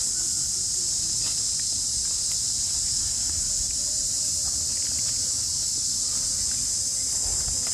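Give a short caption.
Forest insect chorus, a steady high-pitched drone.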